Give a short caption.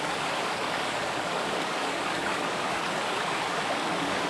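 Shallow stream flowing over rocks: a steady rush of running water.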